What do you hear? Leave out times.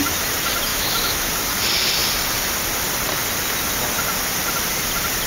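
Outdoor field ambience with a faint, even insect chirping.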